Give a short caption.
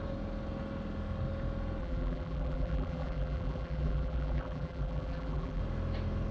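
An engine running steadily.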